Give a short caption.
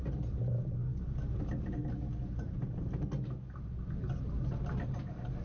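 Sportfishing boat's engine running at idle, a steady low drone, with scattered light clicks and knocks over it.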